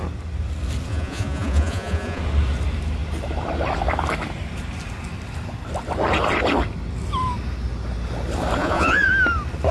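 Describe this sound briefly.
A large water-filled latex balloon being blown up by mouth: hard breaths blown into it in several separate bursts, with the rubber and the water inside being handled.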